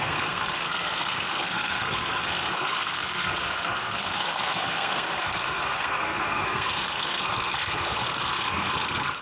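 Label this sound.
scroll saw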